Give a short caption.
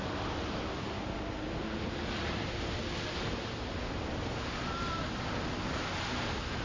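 Loud, steady rush of churning water and waterfall spray, with wind buffeting the microphone, heard from a speedboat running in close under a waterfall.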